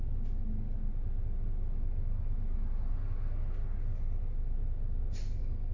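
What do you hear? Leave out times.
Steady low rumble of a double-decker bus's engine and road noise, heard from inside on the upper deck.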